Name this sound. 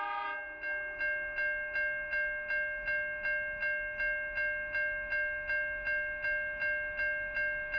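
crossing bell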